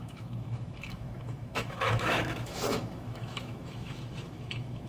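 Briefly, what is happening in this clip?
A person chewing a mouthful of fried rice.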